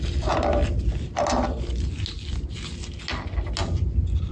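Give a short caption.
Steel bolts clicking and tapping against the tractor's hydraulic lift cover as they are set into its bolt holes one at a time: about half a dozen light, sharp metallic clicks, irregularly spaced.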